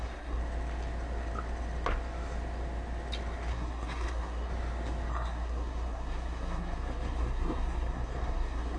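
Steady low hum and hiss of background noise, with one sharp click about one and a half seconds in.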